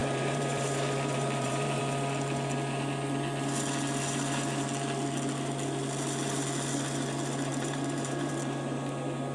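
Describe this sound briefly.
Battery-powered toy Henry vacuum cleaner's small electric motor running with a steady whine as it sucks up polystyrene beads.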